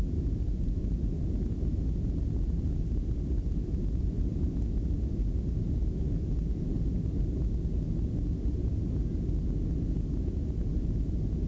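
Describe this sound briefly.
Jet airliner on its takeoff roll, heard from inside the passenger cabin: engines and wheels on the runway making a steady low roar.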